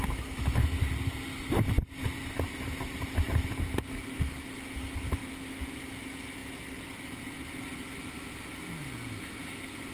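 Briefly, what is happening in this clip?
Single-engine piston plane's engine and propeller droning steadily in the cabin, with no change in pitch.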